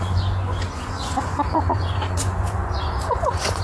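Domestic hens clucking softly while pecking at greens. There are short clucks in two small groups, about one and a half seconds in and again near three and a half seconds.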